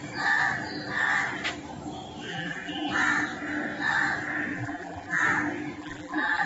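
A bird calling repeatedly in short, harsh calls, roughly one a second, over a faint steady hum.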